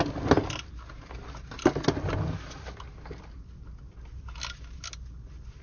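Hand thread tap being turned by hand into a bolt hole to start cutting threads for a Time-Sert insert: a few groups of metallic clicks and scrapes from the tap and its wrench as the tap's teeth begin to bite.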